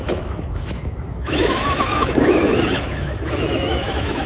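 Electric RC car's motor whining as it drives across the grass, dropping away briefly about a second in and then picking up again.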